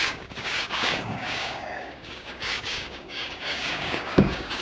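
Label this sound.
wiping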